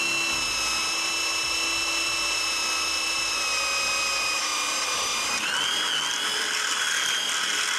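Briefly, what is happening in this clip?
Electric drill running under load, its twist bit boring through the metal rail of a bike rack.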